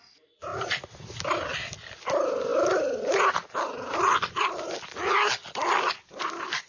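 Two dogs growling in short bouts as they wrestle in shallow water, with water splashing; it starts about half a second in.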